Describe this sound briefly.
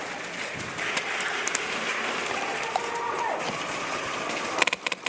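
Airsoft rifle firing rapid full-auto bursts.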